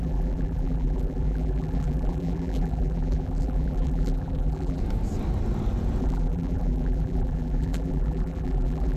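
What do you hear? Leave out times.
Semi-truck cab interior while cruising on the highway: a steady low engine drone and road rumble.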